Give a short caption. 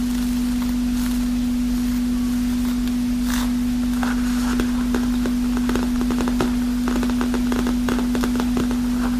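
A steady hum held at one low pitch, with faint light clicks of long fingernails touching one another scattered over it.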